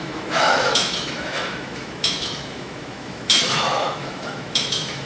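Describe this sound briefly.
Hard breathing of a man doing pull-ups.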